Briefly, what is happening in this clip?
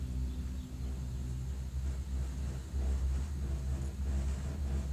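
Gondola cable car cabin running along its haul rope, heard from inside the cabin as a steady low rumble.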